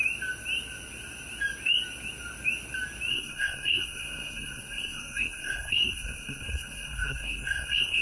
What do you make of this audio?
Soundscapes > Nature
Sitting on the back deck in the big island of Hawaii recording the night sounds. Recorded on my phone.